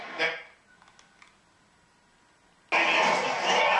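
Sound of a taped TV broadcast played back: the commentary breaks off into near silence with a few faint clicks, then about three seconds in a loud, even rushing noise cuts in suddenly.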